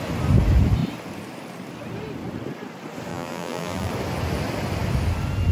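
Small waves washing up on a sandy beach, with wind buffeting the microphone in gusts, heaviest about half a second in and again near the end.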